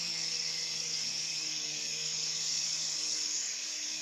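Protocol Tigerjet infrared RC micro-helicopter in flight: the steady whir of its small electric motors and spinning rotor blades, a constant high hiss over a low hum.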